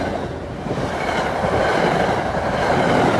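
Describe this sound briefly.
Approaching Norfolk Southern freight train's locomotive horn sounding two long blasts and a short one.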